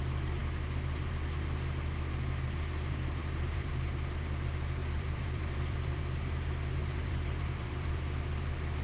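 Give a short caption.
Freshly in-frame-rebuilt Cummins ISL9 diesel engine starting and settling into a steady idle, heard from inside the truck's cab.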